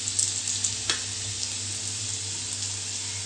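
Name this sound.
frying garlic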